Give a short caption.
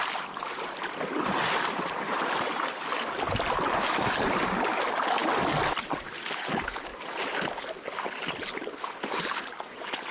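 Legs wading through a shallow river, water splashing and sloshing with each stride.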